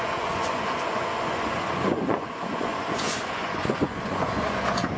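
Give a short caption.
Bucket truck's International DT466 diesel engine running, with a steady hydraulic whine as the Altec outriggers and boom are worked and occasional sharp clunks.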